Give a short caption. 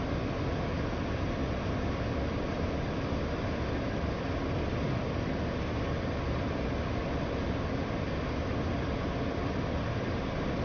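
Steady cockpit noise of a HondaJet in flight: an even rush of airflow mixed with the hum of its two GE Honda HF120 turbofan engines, heard from inside the flight deck.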